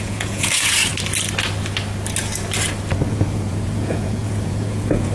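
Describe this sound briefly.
Crinkling of a plastic film being peeled off a slice of cake.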